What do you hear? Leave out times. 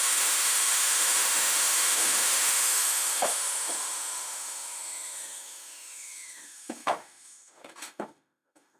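Corded electric drill boring holes through a wooden plank, run in three bursts. Each time the trigger is let go the motor spins down with a falling whine. A few knocks come in the short pause between the first two bursts.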